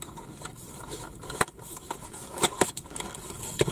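Cardboard snack box being pried open by hand: a few sharp cracks and scrapes of the card, about one and a half seconds in and again near three seconds. A short voice sound comes right at the end.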